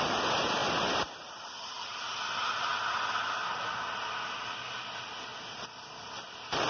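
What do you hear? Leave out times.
CNC plasma cutter torch cutting small shapes out of a metal sheet.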